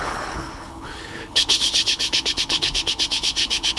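Stacked trading cards sliding against each other as they are flipped through. Then, about one and a half seconds in, a fast, even rasping rattle of about nine strokes a second starts and keeps going.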